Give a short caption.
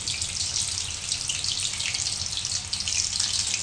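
Chicken 65 pieces in a rice-flour and cornflour batter deep-frying in hot oil in a kadhai: a steady, loud sizzle full of fine crackling.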